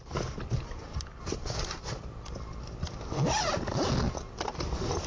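Zipper of a fabric bag being pulled, along with the rustle and small knocks of the bag being handled. The loudest zipping comes a little past halfway.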